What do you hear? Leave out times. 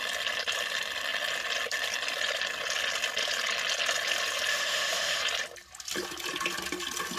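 A thin stream of water from a water-purifier filter's outlet tube pouring into a stainless steel pot.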